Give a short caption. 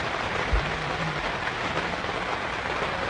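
Steady rain falling on a caravan roof, with a few sharper taps of single drops standing out.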